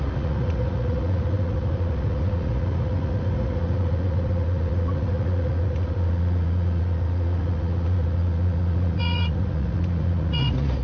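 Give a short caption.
Cessna 180's six-cylinder Continental O-470 engine and propeller running with a steady drone on approach.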